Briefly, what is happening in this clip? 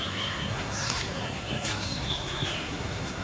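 Short high chirps and squeaks, some in quick runs of four or five, scattered over a steady outdoor background rumble, with a few sharp clicks.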